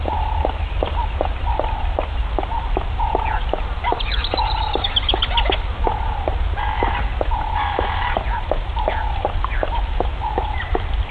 Balule Private Game Reserve - Leopard Drinking
Rosies Pan. Leopard growls (36sec), drinks (1m35sec) and growls again (3min10sec). Squirrels.